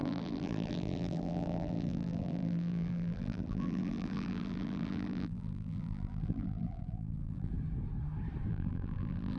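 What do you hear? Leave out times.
Drift cars' engines revving hard, the pitch climbing and dropping again and again as the throttle is worked, with tyre squeal as they slide sideways through the corners.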